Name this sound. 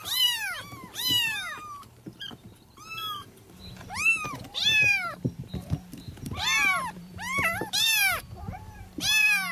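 kitten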